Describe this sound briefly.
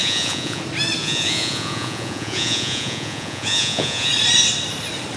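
Infant long-tailed macaque crying: bouts of short, high-pitched arched squeals, each a quick rise and fall in pitch, repeated several times, the distress calls of a baby held by a monkey that is not its mother. A few brief bird chirps come in between.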